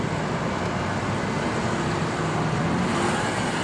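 Steady car cabin noise from a car driving slowly: engine and tyre noise with a low hum, heard from inside the car.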